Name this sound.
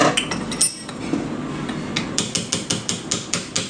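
hammer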